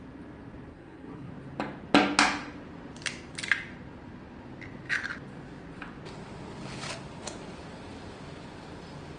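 An egg cracked and its shell pulled apart over a small glass bowl: a run of sharp clicks and crackles, loudest about one and a half seconds in, then a few lighter clicks later on.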